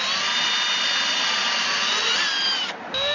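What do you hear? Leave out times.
Cordless drill motor whining at speed as it drills a hole in a plastic kayak hull.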